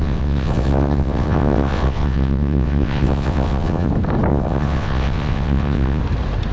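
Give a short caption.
Wind buffeting a helmet-mounted camera's microphone as a skier rides down a groomed slope.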